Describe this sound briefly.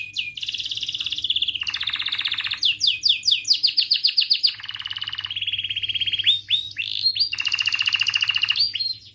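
Domestic canary singing in fast rolling trills and chirping phrases.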